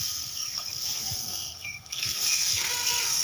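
Outdoor birds chirping, several short curved calls in the second half, over a steady high-pitched insect drone.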